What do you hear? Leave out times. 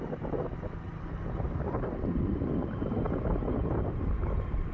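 Wind buffeting the microphone of a camera riding on a moving vehicle, with the rumble of the vehicle and its tyres on the road underneath.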